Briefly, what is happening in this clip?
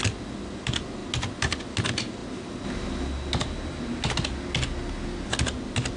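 Fast typing on an HP computer keyboard.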